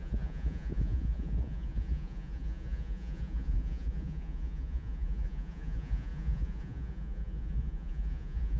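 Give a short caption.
A small boat's engine running steadily, heard as a loud, even low hum with a constant pitch.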